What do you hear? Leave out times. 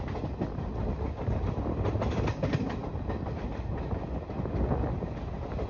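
A Garib Rath Express train with old ICF coaches running along the track: loud, steady noise of the coach wheels on the rails, with some irregular knocks.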